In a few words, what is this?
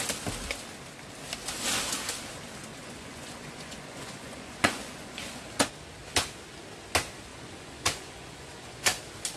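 wood chopping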